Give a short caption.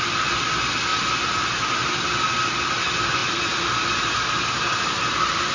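Stone core-drilling machine (YHQJ-2000/2500) running, its large diamond core bit spinning and cutting into a white stone block under a water spray: a steady high whine over an even hiss.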